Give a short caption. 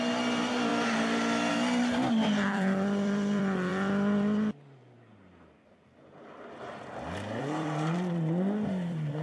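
Rally car engines revving hard on a snow stage, in three separate passes cut together: each engine climbs and drops in pitch over and over as the driver works the throttle and changes gear.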